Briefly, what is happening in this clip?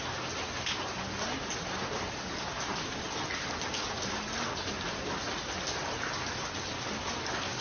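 Steady rain falling, with many small drop ticks hitting a surface through an even hiss.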